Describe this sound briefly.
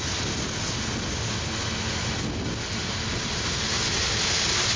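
Freight train's sand-loaded covered hopper cars rolling past close by: a steady rumble and rush of steel wheels on the rails.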